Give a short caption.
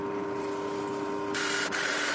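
Drill press motor starting and running with a steady hum.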